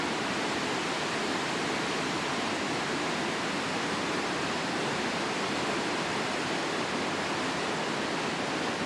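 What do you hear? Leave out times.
Steady rush of the Uruguay River's white-water rapids and small waterfalls pouring through a narrow rock channel.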